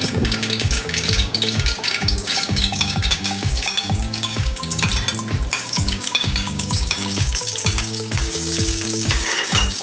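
Chopped garlic and red chilies sizzling in hot oil in a steel wok, with a metal spatula scraping and clicking against the wok as they are stir-fried.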